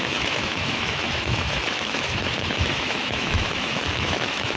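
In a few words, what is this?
rain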